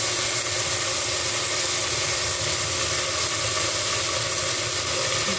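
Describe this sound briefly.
Chicken pieces and chopped onions frying in oil in a nonstick pan, an even sizzle over a steady low mechanical hum.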